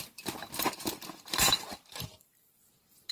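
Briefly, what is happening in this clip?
Handling noises: irregular clicks, scrapes and crinkles as compact fluorescent lamps are picked up and set down on tile over a crinkly plastic sheet and paper.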